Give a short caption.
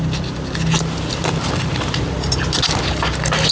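Knife cutting and trimming lemongrass stalks by hand: a few short, crisp cuts with rustling of the stalks and leaves. A steady low engine hum runs underneath.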